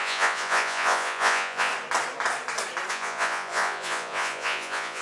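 Spectators clapping quickly and loudly for a goal, sharp hand claps several a second that fade a little near the end.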